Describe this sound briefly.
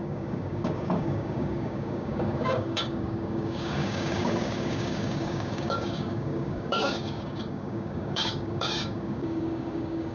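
Metal spatula stirring stir-fried water spinach and mushrooms in a wok, clanking and scraping against the pan over a steady sizzle and hum.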